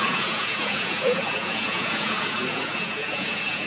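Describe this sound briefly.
Steady high-pitched drone of forest insects, two even tones held over a background hiss.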